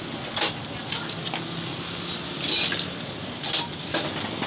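Four sharp metallic clinks spread over a few seconds as a scooter's variator parts, the drive pulley and its roller weights, are handled, over a steady low hum.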